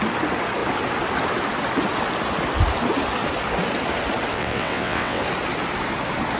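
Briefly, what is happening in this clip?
Shallow river running over flat bedrock and rocks: a steady rushing of water, with a few dull thumps.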